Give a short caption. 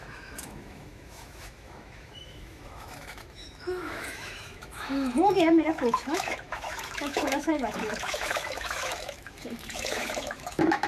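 A wet floor cloth wiped by hand across a concrete floor: faint, scattered swishes and taps.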